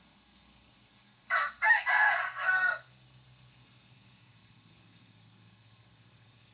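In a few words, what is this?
rooster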